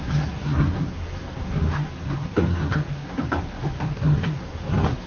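A cat's claws scratching on a scratching post in a series of short rasping strokes, over a low steady hum.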